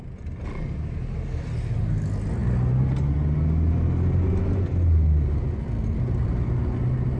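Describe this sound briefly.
A car's engine and tyre noise heard from inside the car as it drives slowly through town.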